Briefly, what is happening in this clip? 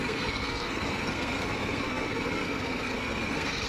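Homemade engine-driven circular saw bench ripping a log lengthwise: the engine runs steadily under load while the blade whines through the wood, the whine changing a few times as the cut goes on.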